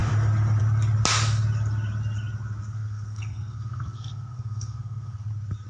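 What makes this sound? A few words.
engine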